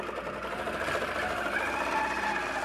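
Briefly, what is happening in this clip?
Longarm quilting machine stitching a long basting line across the batting at four stitches per inch, a fast, even needle rhythm with its motor running underneath.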